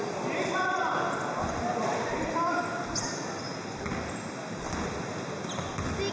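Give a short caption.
A basketball bouncing on a hardwood gym floor as a player dribbles up the court. The bounces come irregularly, with indistinct voices in the gym.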